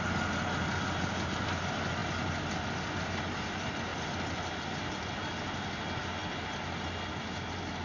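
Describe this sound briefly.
Fiat 130-90 Turbo tractor's turbocharged diesel engine running under load while driving a Claas Variant 180 round baler through hay, fading steadily as the rig moves away.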